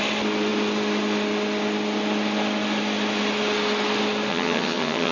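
Feed mill machinery running steadily while grain is fed into its hopper: a constant motor hum with a rushing noise over it.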